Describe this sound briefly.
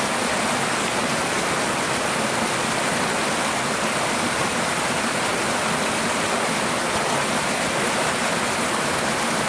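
Two small twin waterfalls splashing over rocks into a shallow pool: a steady rush of falling and churning water that does not change.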